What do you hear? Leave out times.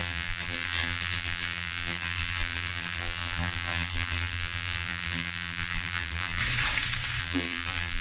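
Rice and boerewors pieces sizzling in a wok as a wooden spatula stirs and tosses them, with repeated irregular scrapes against the pan over a steady frying hiss.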